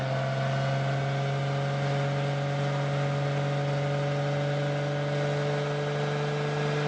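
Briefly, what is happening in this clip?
Highly tuned Nissan 200SX drift car's engine running hard under load on a chassis dynamometer, its pitch climbing slowly and steadily through a power run.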